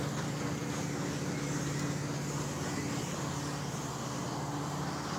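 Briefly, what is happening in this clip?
Engine of a truck-mounted cement mixing and pumping rig running steadily.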